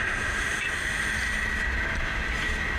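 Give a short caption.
A rear-mount grapple truck running steadily: engine and hydraulic pump with a constant whine, heard from the operator's tower, with a couple of light clicks.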